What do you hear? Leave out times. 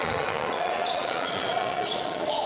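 Live basketball game in a gym: players, coaches and spectators shouting over one another, with a ball dribbling on the hardwood court, all echoing in the large hall.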